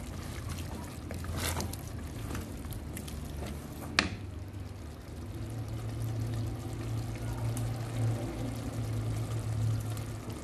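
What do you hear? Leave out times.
A pot of matembele (sweet potato leaves) bubbling and simmering on a gas stove, with a wooden spoon stirring and knocking against the pot now and then.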